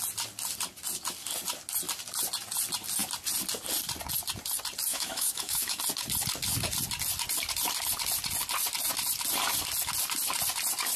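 A boxer dog snapping and gulping at a jet of water from a squirt toy, making fast, wet chomping and splattering sounds several times a second.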